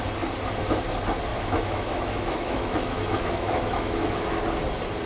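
Bosch front-loading washing machine turning its drum with wet laundry while filling with water for the rinse, with a steady motor hum underneath.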